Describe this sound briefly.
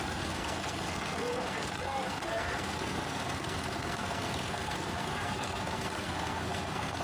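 Vintage farm tractor engines running at a slow, steady idle as several tractors drive past, with a low, even hum that holds through the whole stretch.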